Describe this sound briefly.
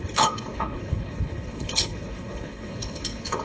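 A pipe wrench clicking and clanking against a truck's front brake caliper as the caliper piston is squeezed back in. Scattered light metal clicks.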